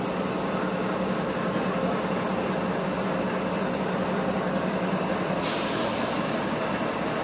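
Diesel locomotive running under way, heard from its outside walkway: a steady engine hum under rushing wind and rail noise. About five and a half seconds in, a short hiss cuts in for about a second.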